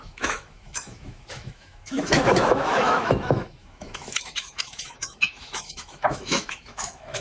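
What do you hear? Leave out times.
Close-up eating sounds: many short clicks of chopsticks and fingers against a bowl and chewing.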